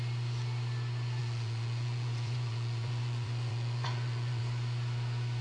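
Steady, loud low electric hum of a small motor, with a faint light tap about four seconds in.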